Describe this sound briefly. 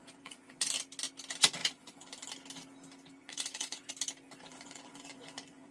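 Small clicks and scrapes of a screwdriver working the screw terminals of a plastic irrigation controller, coming in several short clusters.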